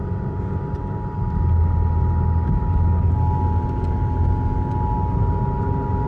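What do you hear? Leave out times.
Emergency Alert System two-tone attention signal, a steady dual-pitched alarm, playing from the car radio ahead of a National Weather Service tornado warning. Engine and road noise run underneath it inside the cabin.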